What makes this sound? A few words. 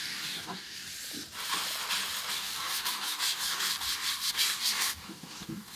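shoe brush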